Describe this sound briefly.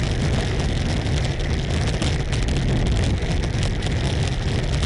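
Steady wind rush and road rumble on a bicycle-mounted camera's microphone while riding at speed.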